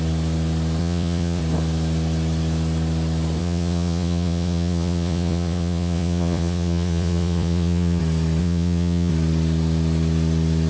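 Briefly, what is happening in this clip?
Pressure washer running steadily, a constant mechanical hum with the hiss of the water jet spraying a concrete wall.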